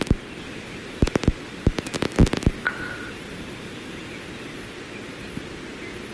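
A scattered run of sharp clicks and knocks over about the first three seconds, the last one followed by a brief high note; after that only faint steady hiss.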